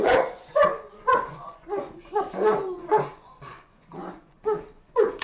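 Leonberger dog calling in a rapid run of short barks and whines, about a dozen, the loudest right at the start: an excited, happy greeting.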